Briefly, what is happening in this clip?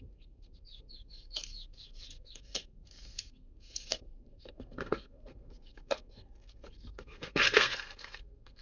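Handling noise from unpacking a drill tool kit: scattered clicks and knocks of plastic parts and tools against a hard plastic carry case, with stretches of plastic wrapping rustling and one heavier knock late on.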